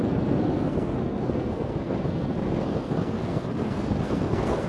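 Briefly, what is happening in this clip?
Steady wind noise on the microphone of a camera riding a fast wooden sled, mixed with the sled's runners running over packed snow.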